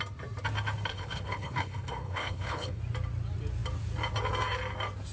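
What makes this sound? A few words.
spatula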